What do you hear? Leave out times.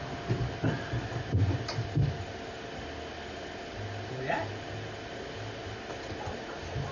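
Knocks and thumps on an aluminum jonboat hull as a dog climbs aboard.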